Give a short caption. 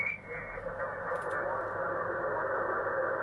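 HF transceiver in single-sideband receive on the 15-metre band.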